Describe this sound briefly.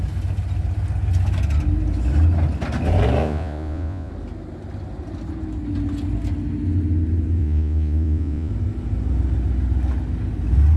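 Old Dodge 4x4 truck engines working on a rock trail.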